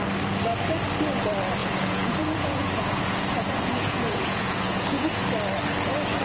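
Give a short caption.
Military helicopters (an OH-6 light scout, an OH-1 and an AH-64D Apache) flying low and hovering close by, giving a steady rotor and turbine noise with a thin high whine. Spectators' voices chatter underneath.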